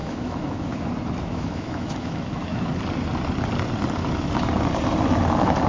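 A car driving up a cobblestone street and passing close by, its engine and tyres rumbling on the stones, growing louder in the last couple of seconds as it comes near.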